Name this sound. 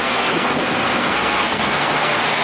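fire engine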